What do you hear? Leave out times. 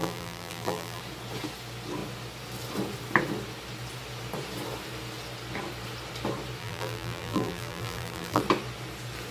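Wooden spatula stirring thick tomato and ground-meat sauce in a non-stick pan.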